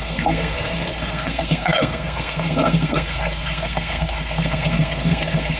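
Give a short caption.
Water trickling steadily.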